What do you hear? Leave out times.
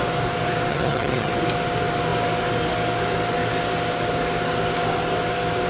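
Steady background hum with two faint steady tones, and three light clicks spread through, as bolts are threaded into the pump's outlet valve plate.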